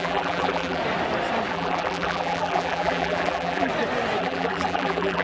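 Steady hubbub of a large ballpark crowd, many voices talking at once with no single voice standing out.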